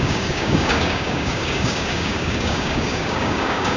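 Freight train wagons rolling past on the station tracks: a steady low rumble of wheels on rails, with scattered light knocks.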